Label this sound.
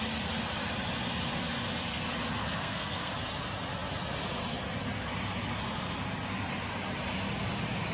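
ambient noise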